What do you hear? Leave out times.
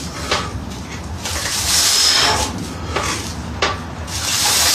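A person breathing hard while bench-pressing a barbell.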